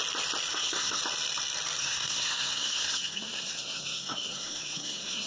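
Small battery-powered toy mechanism clicking rapidly, about six or seven clicks a second, stopping about one and a half seconds in, over a faint steady motor hum, with one more click about four seconds in.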